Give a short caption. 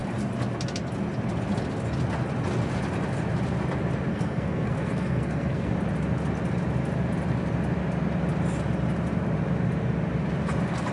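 HGV container lorry's diesel engine and tyres drone steadily while driving on an open road, heard from inside the cab.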